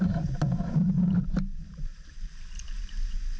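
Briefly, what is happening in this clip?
Water sloshing and handling noise heard from a GoPro in its underwater casing, held submerged in shallow seawater.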